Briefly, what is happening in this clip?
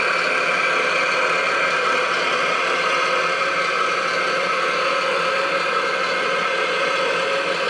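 Radio-controlled truck running steadily, a constant mechanical drone made of many level tones.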